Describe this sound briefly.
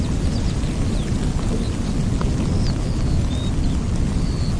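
Eurasian skylark singing.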